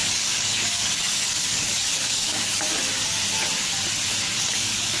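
Chopped tomatoes and garlic sizzling in hot olive oil in a non-stick frying pan as a wooden spatula stirs them: a steady frying hiss with a light spatula tap about three seconds in.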